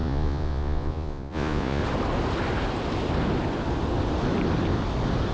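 Rough surf washing and breaking over rocky reef, with wind buffeting the microphone.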